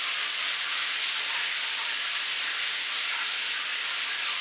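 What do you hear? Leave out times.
Shower running: a steady, unchanging hiss of falling water spray.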